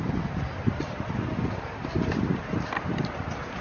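Wind buffeting the microphone outdoors: an uneven, gusty low rumble.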